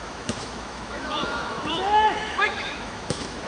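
A football being kicked: three sharp thuds, one about half a second in and two close together near the end, with players shouting across the pitch between them.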